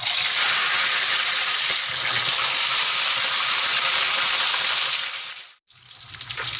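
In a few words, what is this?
frying oil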